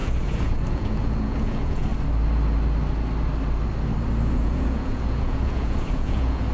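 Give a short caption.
Inside a moving bus: steady low engine and road rumble as it drives along, with a constant hiss of road and wind noise and a faint steady high whine.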